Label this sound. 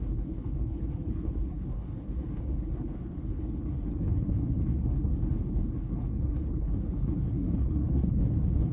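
car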